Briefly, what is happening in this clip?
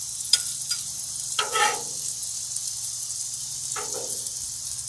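Butter-and-brown-sugar sauce with sliced bananas, and French toast, sizzling steadily on a Blackstone flat-top griddle. A metal spatula now and then clacks and scrapes against the griddle steel as the toast is lifted off.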